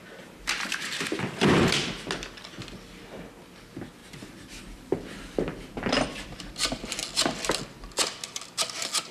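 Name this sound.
telephone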